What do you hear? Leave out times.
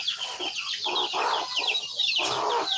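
Birds chirping: a dense, continuous run of short, high, falling chirps, with a few lower calls mixed in.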